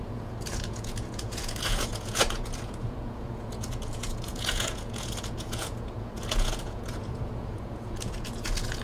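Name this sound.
card pack wrapper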